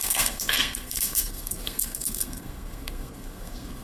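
Pens being handled on a desk: a quick run of sharp plastic clicks and clatter as a dried-out pen is tossed and a fresh one is grabbed, loudest a little over a second in. Then quieter, with faint scratching as the new pen starts writing on paper.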